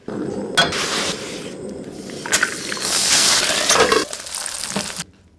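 An egg frying in hot oil in a covered pan, sizzling loudly, with a few sharp clicks. The sizzle starts suddenly just after the start and cuts off near the end.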